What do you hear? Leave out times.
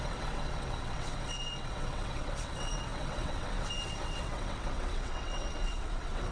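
Oshkosh 6x6 military truck's diesel engine running steadily at low speed as the truck crawls through a ravine.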